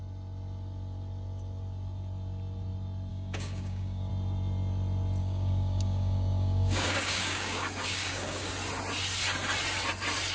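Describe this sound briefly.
Compressed air hissing from a hand-held air hose blowing out a PC case.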